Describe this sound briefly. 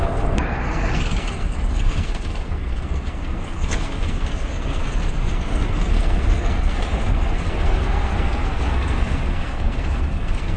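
Intercity bus heard from the driver's cab while driving.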